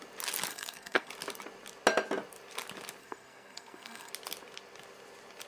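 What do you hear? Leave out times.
Plastic piping bag crinkling and rustling as thick meringue is scooped into it, in two spells, with a few sharp clinks that ring briefly, like a utensil against a stainless steel mixing bowl. A faint steady hum sits underneath.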